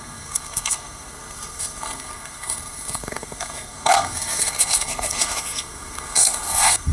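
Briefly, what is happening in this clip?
Plastic McFlurry spoon and cup being handled, with light plastic clicks.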